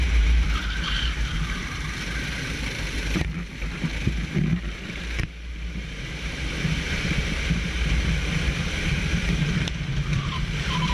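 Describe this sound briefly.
Kart engine running under load, heard from an onboard camera on the kart during a wet race, with a heavy low rumble.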